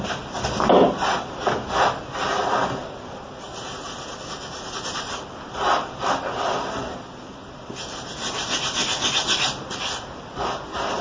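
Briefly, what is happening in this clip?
A glued wooden piece being handled and rubbed by hand at a workbench: irregular wood-on-wood rubbing and scraping strokes.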